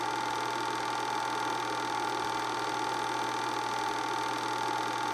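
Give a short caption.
Movie projector running: a steady mechanical whirr with a constant high-pitched whine, unchanging throughout.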